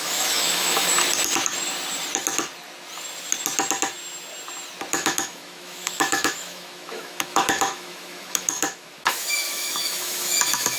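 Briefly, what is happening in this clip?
Steel wood chisel chopping and levering waste out of a mortise in a softwood board.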